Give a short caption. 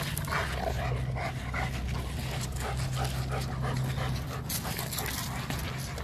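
Cane Corso dog panting hard in quick, even breaths, over a steady low hum.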